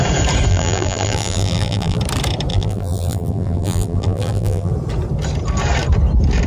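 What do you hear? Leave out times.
Radio-controlled rock crawler driving over rock: its motor and gears whirring.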